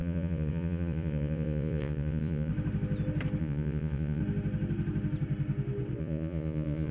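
Honda CB500X's parallel-twin engine idling steadily, with a couple of light clicks about one and a half and three seconds in.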